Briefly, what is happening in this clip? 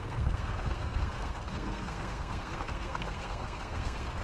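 Outdoor wind rumbling and buffeting on the microphone over a steady wash of background noise.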